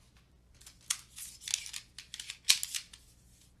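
A run of short, scratchy rustles and taps close to the microphone, with one sharp click in the middle: desk handling noise while no writing is being done.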